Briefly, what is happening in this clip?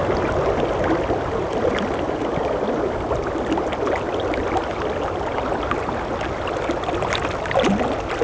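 Rushing, splashing water of a shallow sand-bed creek running in standing waves.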